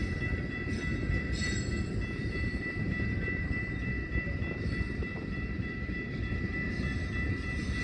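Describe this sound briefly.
Union Pacific freight train of rock hopper cars rolling past a grade crossing, the wheels clattering over the rails.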